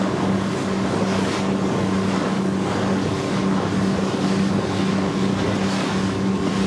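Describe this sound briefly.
Motorboat engine running steadily at speed, with the rush of water from the wake and wind on the microphone.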